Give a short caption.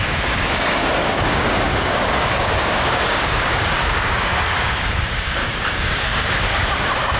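Small surf washing up on a sandy beach, its hiss swelling and easing with each wave, under a steady low rumble of wind buffeting the microphone.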